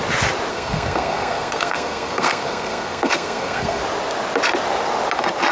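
Honeybees buzzing steadily at an opened hive, with several short sharp clicks scattered irregularly through it that are the loudest sounds.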